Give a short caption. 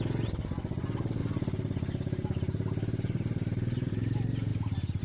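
Birds chirping with many short, high calls.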